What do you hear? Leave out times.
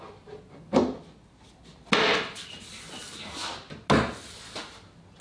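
Wooden boards being handled on a timber workbench: four separate wooden knocks as pieces are set down and fitted together.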